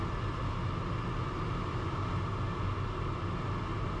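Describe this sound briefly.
Steady rush of air streaming over a DG303 glider's canopy and fuselage in flight, heard inside the cockpit as an even, unbroken noise with no engine.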